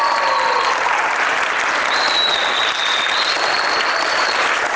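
Audience applauding steadily, with a long high-pitched tone over the clapping from about two seconds in until near the end.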